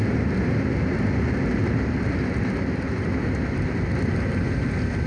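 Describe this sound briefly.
Cabin noise of a Boeing 737-700 on its landing rollout, with the spoilers deployed.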